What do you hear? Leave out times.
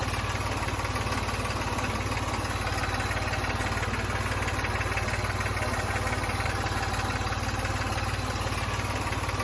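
An engine idling steadily, a low even hum that holds one speed throughout.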